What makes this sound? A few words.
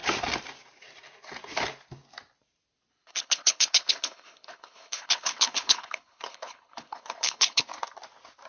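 ratchet screwdriver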